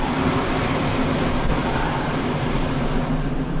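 Rooftop exhaust fan running: a steady hum over an even rush of air.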